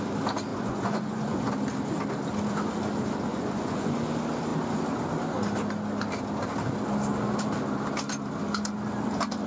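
Elephanta Island mini toy train running, heard from aboard an open carriage: a steady low engine hum with scattered clicks and rattles.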